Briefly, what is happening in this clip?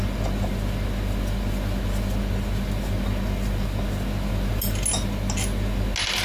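Steady low hum.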